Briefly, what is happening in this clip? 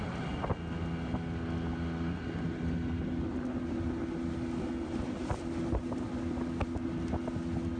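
Small motorboat's engine running steadily under way, a constant low hum, with wind on the microphone.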